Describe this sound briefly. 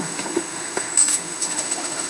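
Kitchen cooking clatter: a metal utensil clinking against frying pans on the stove.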